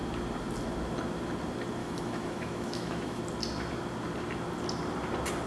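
Close-up mouth sounds of slurping and chewing cheesy spaghetti: scattered short, wet smacks and slurps over a steady low background hum.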